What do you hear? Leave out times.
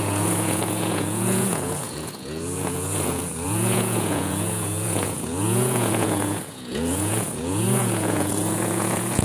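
Backpack brush cutter's engine running under load while cutting grass.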